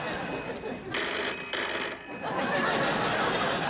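Old-style telephone bell ringing: one ring dies away just at the start, and a second ring of about a second comes about a second in, over studio audience laughter.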